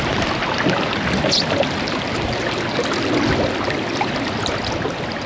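Steady rush and lapping of water along a moving fishing kayak's hull, with a brief high-pitched sound about a second in.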